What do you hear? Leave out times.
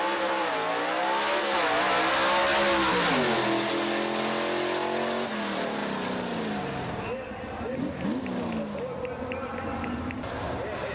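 Gasser drag-race cars' engines revving hard, the pitch climbing and dropping again and again.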